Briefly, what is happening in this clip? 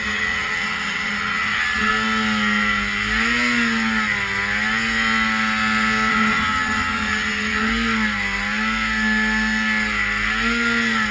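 Snowmobile engine running under steady throttle while riding through deep snow.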